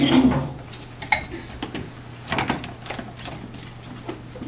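Exam-table paper being pulled off and handled, then a container taken from a cabinet: scattered rustles and clicks over a steady low hum.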